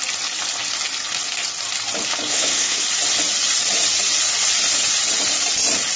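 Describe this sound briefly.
Fish roe, ginger paste and green chillies sizzling in hot oil in a metal kadai, stirred with a metal spatula.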